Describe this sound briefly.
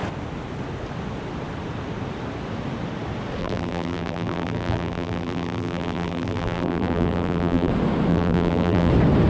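Rushing whitewater of river rapids, heard close from a kayak on the water. It is a steady loud rush that changes abruptly in level and tone several times.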